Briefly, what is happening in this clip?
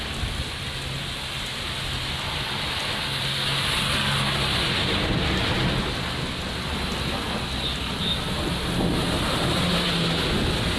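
Traffic driving past on a rain-soaked road: the hiss of tyres through the water swells and fades as each vehicle passes, three big passes standing out, over a steady low engine rumble and falling rain.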